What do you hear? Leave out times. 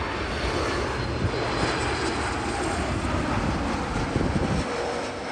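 Boeing 737 jet airliner on final approach passing low overhead.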